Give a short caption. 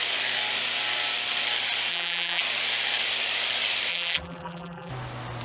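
Electric arc welding on steel profile pipe.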